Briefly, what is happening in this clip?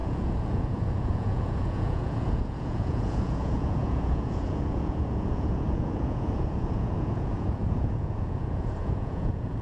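Steady wind rush on the microphone of a moving motorcycle, with the motorcycle's engine and road noise running underneath and its pitch drifting gently with speed.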